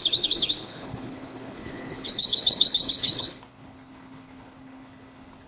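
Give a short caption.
Bird chirping in three quick trills of about ten sharp high notes each.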